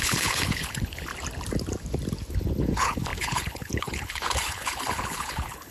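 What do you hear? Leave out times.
A dog swimming near the shore.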